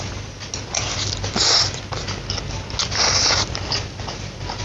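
Close-up eating of fried instant noodles: mouth sounds of chewing, a sharp click about a second in, and two louder hissy sounds of about half a second, just under two seconds and around three seconds in.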